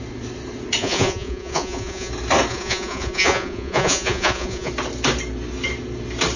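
Kitchen doors and containers being handled: a scattered string of light knocks and clicks, about ten in all, over a low steady hum.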